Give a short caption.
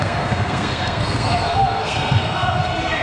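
Indoor youth basketball game echoing in a large gym: the ball bounces as it is dribbled, and players and spectators talk and call out.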